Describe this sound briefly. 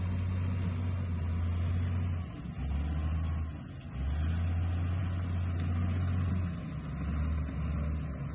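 Bulldozer's diesel engine working under load: a low, steady running note that steps up and down in pitch several times as the load changes, with a few brief drops in level.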